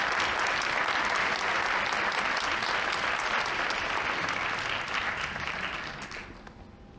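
Audience applauding, the clapping dying away about six seconds in.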